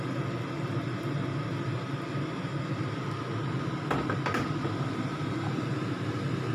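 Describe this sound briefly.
Steady mechanical hum, with scattered light clicks and knocks of a utensil against the wok and ceramic bowl as tomato sambal is scraped out.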